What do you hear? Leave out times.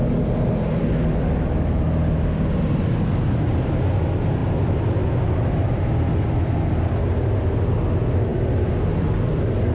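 Propeller-driven aircraft engine droning steadily, heard from inside a small plane's cabin.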